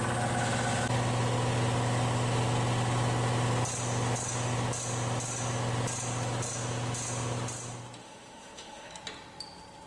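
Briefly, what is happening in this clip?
BendPak car lift's electric hydraulic power unit running, the motor and pump giving a steady hum.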